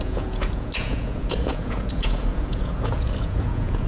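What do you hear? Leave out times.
Close-miked eating: a person slurping instant noodles, with wet chewing and mouth smacks between mouthfuls.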